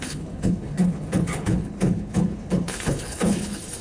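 Electric arc welding on a truck's exhaust pipe: a crackling hiss of the arc sets in a little under three seconds in. Before that come short knocks, about three a second.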